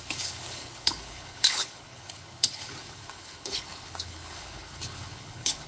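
Spatula scraping and knocking against a pan as stir-fried cabbage and shrimp are tossed: irregular sharp scrapes about once a second, the loudest near one and a half seconds in, over a steady low hum.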